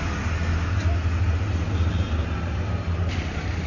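A motor vehicle engine running, a steady low rumble, with street noise.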